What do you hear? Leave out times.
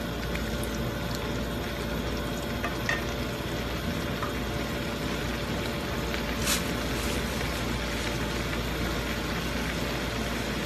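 Marinated chicken pieces sizzling steadily as they fry in a nonstick pan, cooking off their moisture.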